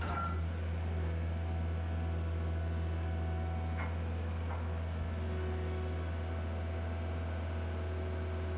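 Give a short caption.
Skid steer engine running steadily, working an inverted hydraulic wood splitter.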